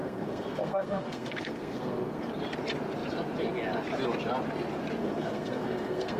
Neum, Bosnia and Herzegovina - Checkpoint
September 1996, Bosnia.
In a bus. A customs officer made a control on passports and he's giving back every document to each person.